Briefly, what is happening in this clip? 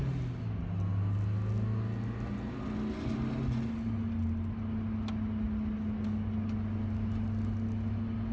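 A vehicle's engine heard from inside the cabin as it accelerates.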